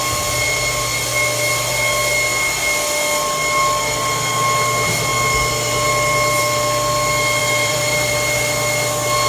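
Steady hum of running industrial machinery, with a constant high-pitched whine over a low drone, typical of a thermoforming machine's fans and motors running.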